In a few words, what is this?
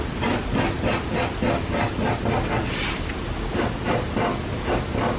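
pencil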